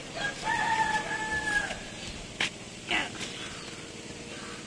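A rooster crowing one long, held call of about a second and a half, followed by a sharp click and a short falling call.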